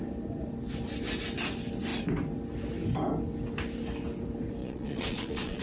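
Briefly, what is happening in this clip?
Knife cutting and trimming a raw duck on a wooden cutting board: scattered soft cuts and scrapes.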